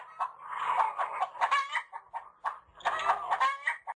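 Chicken clucking in a series of calls that cuts off suddenly about four seconds in.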